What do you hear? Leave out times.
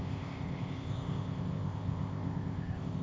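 Steady road traffic noise from cars and motorcycles passing on a busy city street, a continuous low rumble that holds without a break.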